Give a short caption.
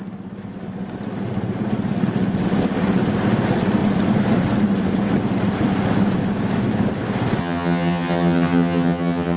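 Outboard motor on a bass boat running at speed, a steady engine hum mixed with wind on the microphone and rushing water.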